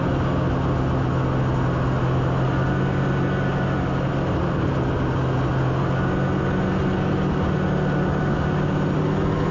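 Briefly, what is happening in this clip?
Snowmobile engine running steadily while riding a snowy trail, its pitch wavering slightly with the throttle.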